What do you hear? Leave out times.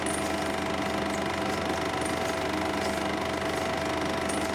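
8mm cine projector running: a steady mechanical whirr and clatter over a constant hum, with scattered faint ticks.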